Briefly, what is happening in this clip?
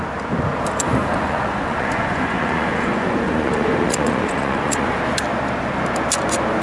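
A steady broad background noise.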